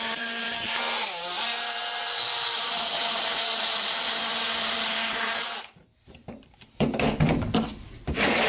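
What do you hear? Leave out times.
Ryobi cordless oscillating multi-tool with a multi-material blade cutting into a small block of wood, running at a steady pitch with a high rasp.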